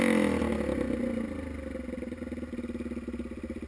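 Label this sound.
dirt bike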